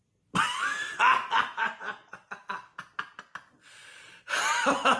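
A man bursting out laughing: a loud laugh about half a second in that breaks into quick, fading pulses, a gasping in-breath, then a second loud burst of laughter near the end.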